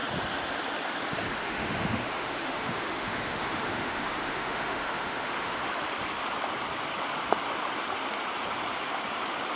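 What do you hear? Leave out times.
Shallow rocky mountain stream rushing and splashing down small cascades, a steady even rush of water.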